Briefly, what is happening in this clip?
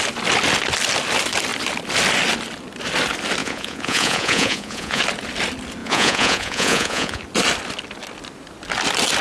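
A white plastic tarp crinkling and crackling as it is pulled off and bunched up, in irregular fits and starts.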